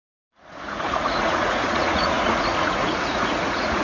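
A shallow river running over rocks, a steady rushing babble that fades in about half a second in.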